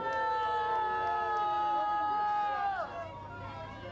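A person's long drawn-out shout, held on one high pitch for about three seconds and dropping off at the end, over crowd chatter.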